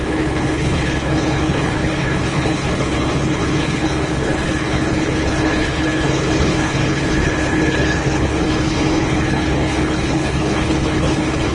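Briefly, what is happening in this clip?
A heavy engine running steadily at a constant speed, a loud unchanging drone with a few held humming tones.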